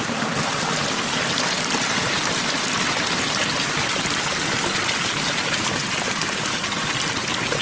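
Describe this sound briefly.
Small moorland stream splashing steadily over rocks in a little waterfall into a pool.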